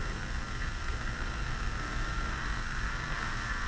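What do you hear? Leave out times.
Steady low rumble of a motorcycle engine idling, with a constant hiss over it.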